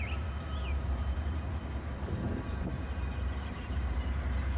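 Diesel locomotive BNSF 4859 running with a steady deep rumble as it leads a grain train slowly by, dark exhaust showing it working. A single sharp knock sounds about three seconds in.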